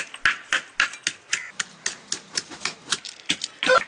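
A blade slicing through vegetables (tomatoes and green chillies), a quick, even run of short crisp cuts about four a second.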